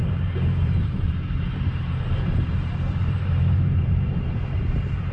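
A fishing boat's onboard machinery running with a steady low drone.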